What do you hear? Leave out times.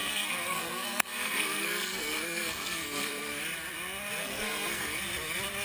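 85cc two-stroke motocross bike engine revving up and down as the rider works the throttle and gears, its pitch rising and falling over wind rush on the bike-mounted microphone.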